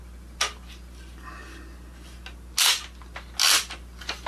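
Sig Sauer Cross rifle stock's length-of-pull adjustment being worked: a few sharp clicks, two loud ones about three seconds in, then smaller ticks near the end.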